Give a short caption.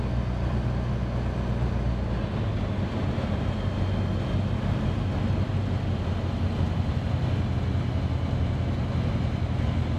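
Rotax 912ULS flat-four engine of a Merlin ultralight running throttled back through a landing, heard from the cockpit with wind noise.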